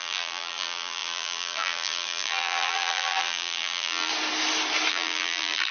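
Glitter DTF transfer film being peeled slowly off heat-pressed fabric: a soft, continuous crackle as the cooled film releases from the printed design. A faint steady hum from a printer running a printhead cleaning comes in underneath in the second half.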